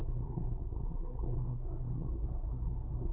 Sound effects > Vehicles
Engine Idle
Car engine idling from inside; Low, steady, somewhat muffled hum. Recorded on the Samsung Galaxy Z Flip 3. Minor noise reduction has been applied in Audacity. The car used is a 2006 Mazda 6A.
automobile, engine, car-interior, car, idle